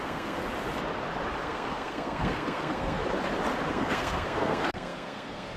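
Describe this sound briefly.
Small surf waves washing in shallow water, with wind rushing on the microphone.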